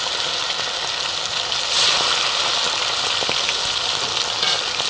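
Chicken 65 pieces deep-frying in hot oil: a steady, dense sizzle that swells briefly about two seconds in.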